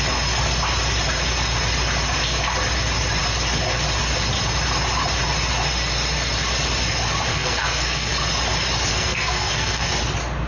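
Kitchen tap running into the sink while dishes are washed, with light clinks of dishes now and then. The running water stops abruptly near the end.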